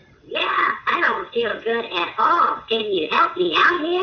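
A voice message altered by a smartwatch voice changer, played back through a small device speaker: an oddly pitched, processed voice speaking a short sentence in several quick phrases, starting about half a second in.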